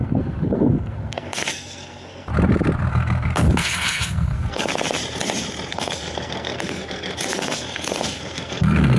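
Small-arms gunfire: a few single shots, then a long stretch of rapid bursts from a machine gun and assault rifles. A low rumble sits under it near the start and again near the end.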